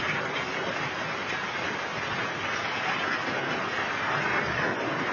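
Cobblestones clattering and rolling in a steady stream as they are unloaded down a stone heap, with rain falling.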